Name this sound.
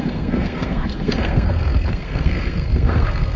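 mountain bike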